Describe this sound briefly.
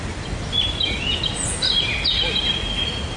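Birds singing and chirping.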